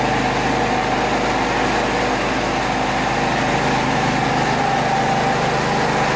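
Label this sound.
machine hum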